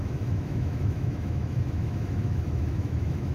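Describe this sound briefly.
Airliner cabin noise in flight: a steady deep rumble of engines and airflow, with a faint thin hum that comes and goes.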